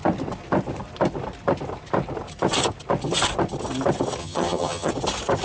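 Old line-shaft, belt-driven elliptical lathe running, with a rhythmic knocking about twice a second as the faceplate swings the oval frame out of round past the hand-held cutting tool.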